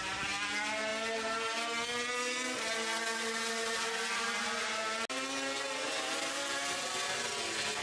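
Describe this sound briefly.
MotoGP prototype racing motorcycle engines at speed on track, loud and continuous, the pitch climbing through the gears and dropping on downshifts several times over.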